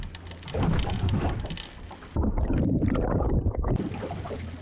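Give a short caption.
Water slapping and sloshing against a small boat's hull, with wind on the microphone, in uneven swells.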